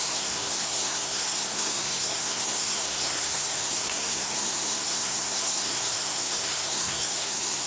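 Heavy thunderstorm rain pouring down in a steady, loud hiss.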